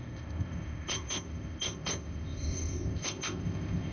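Sharp metallic clicks with a bright ring, mostly in pairs about a quarter second apart, from a socket wrench turning the clutch pressure-plate spring bolts on a motorcycle engine.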